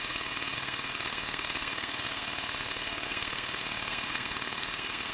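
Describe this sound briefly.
Steady, unchanging hiss like static or white noise, brightest in the treble, with no breaks or events.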